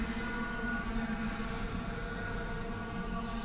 Ottignies-Louvain-la-Neuve, Belgium - Underground parking glaucous ambience
Bad weather, alone in the city this evening. I took a walk into the numerous underground parkings of the Louvain-La-Neuve city. The -3 floor is completely desert, no cars but a lot of hideous vandalism. Its a good time to describe a very creepy atmosphere.